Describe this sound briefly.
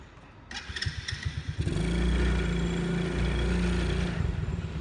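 An ATV engine being started: a few clicks.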